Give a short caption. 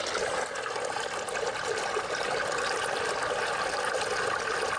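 Steady trickling, running water.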